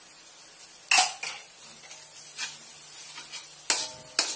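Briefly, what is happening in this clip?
A fork stirring a sardine filling in a metal wok, scraping the pan and clinking sharply against it a few times, the later clinks leaving a short metallic ring.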